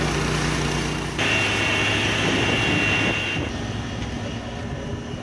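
An engine running steadily under the loud rushing hiss of fire hoses spraying water. About a second and a half in the sound changes abruptly and a thin high whistle joins the hiss, and it drops quieter near the end.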